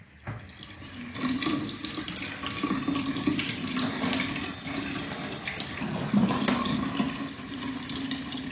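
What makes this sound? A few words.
water tap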